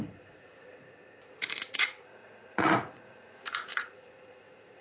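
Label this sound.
hand tools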